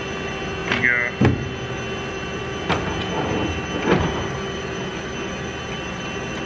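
Plastic headlight housing and grille parts being handled on a metal workbench: a short squeak about a second in, then a few knocks and scrapes, over a steady background hum.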